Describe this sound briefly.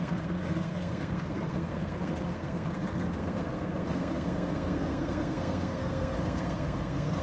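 Kubota DC-105X rice combine harvester running steadily as it cuts and threshes rice: a constant diesel engine drone with a steady machinery whine.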